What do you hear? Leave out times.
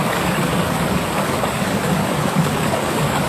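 Shallow, partly frozen mountain river running over rocks beneath shelves of ice: a steady rush of flowing water.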